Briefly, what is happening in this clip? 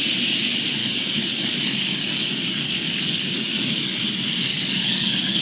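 Freight train's covered hopper cars rolling past, a steady rumble with a hiss of steel wheels on rail that holds even throughout, heard through a trackside webcam microphone.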